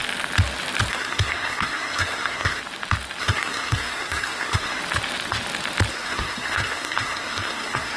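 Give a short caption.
Small wood cooking fire crackling, with sharp irregular pops over a low hiss.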